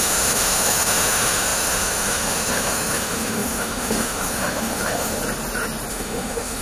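Ginger-garlic paste, chopped green chillies and a flour-and-oil roux sizzling steadily in hot oil in a kadhai. The sizzle starts suddenly and eases a little over the seconds.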